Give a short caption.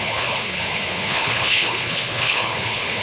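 Brush cutter (motorized grass trimmer) engine running at a steady pitch, a continuous drone with hiss.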